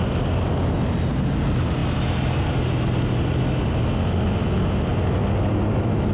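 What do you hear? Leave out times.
Suzuki V-Strom 650's V-twin engine running under way, its note rising and falling with the throttle, over steady wind and road noise.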